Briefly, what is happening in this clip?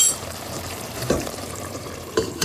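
Metal spoon clinking and scraping against a stainless cooking pot and its glass lid, several sharp ringing clinks.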